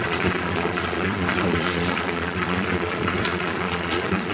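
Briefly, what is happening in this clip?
Bodum Santos electric vacuum coffee maker bubbling steadily in its brewing stage: steam from the heated lower carafe churns up through the coffee grounds in the upper glass bowl, with a continuous crackly patter and a few faint clicks.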